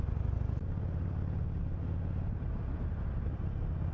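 Harley-Davidson Iron 883's air-cooled 883 cc V-twin engine running steadily as the motorcycle rides in traffic, a low, continuous engine note.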